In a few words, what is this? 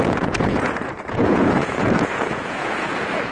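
wind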